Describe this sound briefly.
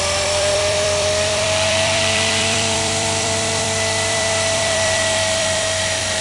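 Blade 300X RC helicopter's 440H brushless electric motor and rotor head spooling up.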